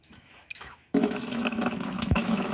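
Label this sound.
running water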